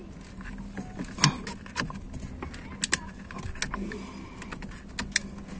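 Small plastic clicks and knocks as the turn-signal and headlight stalk switch assembly is handled and pushed into place on the steering column, with three sharper clicks about one, two and a half and five seconds in.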